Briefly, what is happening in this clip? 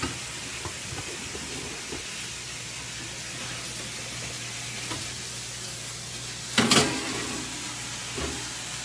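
Steady sizzling of food frying in a pan.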